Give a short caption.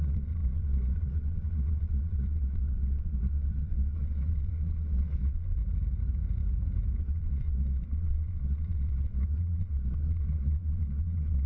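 Christen Eagle biplane's piston engine and propeller running steadily at low power as the aircraft taxis on the ground, a deep, even drone heard from inside the cockpit.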